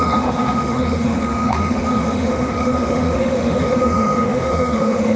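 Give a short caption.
Strange humming sound in the night sky: a steady mechanical-sounding drone with a constant high tone over lower steady tones and a rumble, with a few faint scattered clicks.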